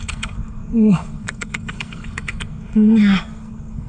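A man's voice gives two short, falling exclamations, about a second in and about three seconds in. Between them come many scattered light clicks and ticks.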